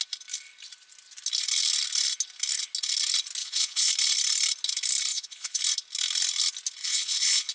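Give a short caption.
A few faint light ticks.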